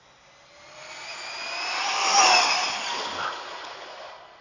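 ARRMA Typhon 6S BLX RC buggy speeding past at high throttle on a speed run: its brushless motor whine and tyre hiss on asphalt build up, peak a little past two seconds in, and drop in pitch as it passes and fades away.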